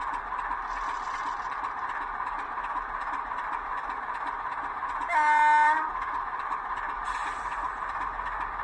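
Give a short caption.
Sound decoder in a model Class 25 diesel playing a recording of the real locomotive's Sulzer engine idling steadily through the model's small speaker.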